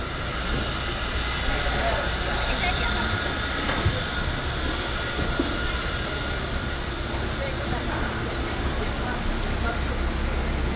Nanchang W. St., Taoyuan Dist. - Ready to operate the traditional market
Ready to operate the traditional market, Walking in the market
Taoyuan City, Taiwan, 27 June, ~07:00